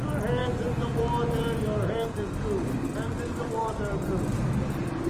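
A small tour boat's engine runs steadily at a low pitch, with people's voices over it.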